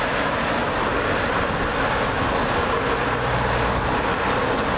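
A convoy of cars driving past one after another, a steady noise of engines and tyres on the road, with one engine's low hum swelling a few seconds in.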